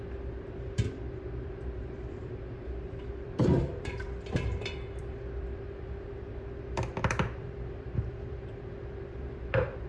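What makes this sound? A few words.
glass jars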